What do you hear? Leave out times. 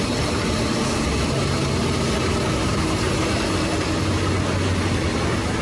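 Diesel engine of a heavily loaded Hino 500 truck running steadily as it pulls up a steep wet climb, a low engine hum over a steady hiss.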